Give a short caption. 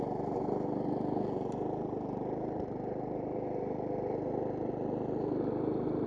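Walk-behind rotary lawn mower's Briggs & Stratton single-cylinder petrol engine running steadily under load while cutting grass.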